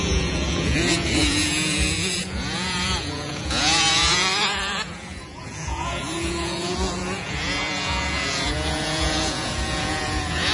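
Several 50cc two-stroke kids' motocross bikes, among them a KTM SX 50, revving hard around the track. Their engine pitch rises and falls with each throttle change, loudest around four seconds in.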